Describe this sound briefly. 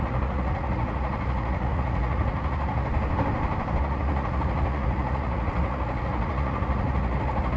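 Interior running noise of a JR Hokkaido 721 series 4000 subseries EMU motor car with Toshiba GTO inverter, travelling at speed between stations: a steady low rumble of wheels on rail and running gear.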